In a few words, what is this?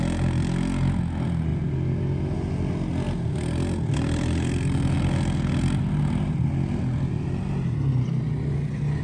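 ATV engine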